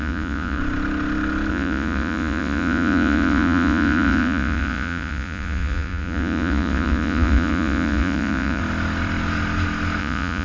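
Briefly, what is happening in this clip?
Kawasaki KLX300 single-cylinder four-stroke dirt bike engine running under way, its pitch rising and falling with the throttle.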